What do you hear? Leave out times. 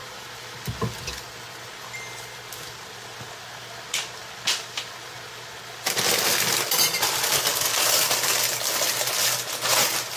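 Shredded cabbage and vegetables cooking in a large stainless steel pot: sizzling, with the scrape and knock of a wooden spatula stirring them.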